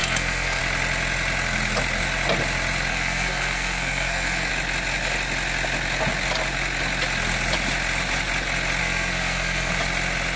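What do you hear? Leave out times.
JCB 3DX backhoe loader's diesel engine running steadily while the backhoe arm digs wet sludge out of a drain, with a few sharp knocks scattered through.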